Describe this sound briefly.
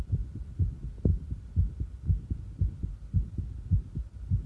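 A person's heartbeat picked up by a microphone pressed against the chest: a steady run of low, dull thumps.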